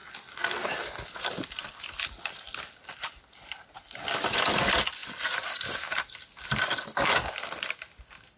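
Rustling and crunching in dry grass and twigs, with footsteps, as a lashed three-pole wooden tripod is lifted and stood upright. The loudest crunch comes a little over four seconds in, and another comes near seven seconds.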